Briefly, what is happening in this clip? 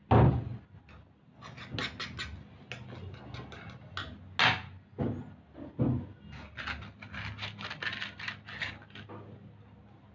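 Clinks, knocks and scraping of a metal spoon in a ceramic bowl and of plastic containers being handled and set down while glue and paint are mixed for slime.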